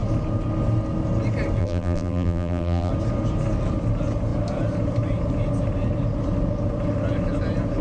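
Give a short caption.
SeaBus passenger ferry's engines running steadily under way, a loud, even, low drone with several steady tones, heard from on board.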